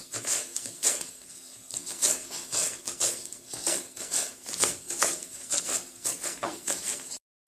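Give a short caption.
Knife slicing sivri green peppers on a perforated plastic tray.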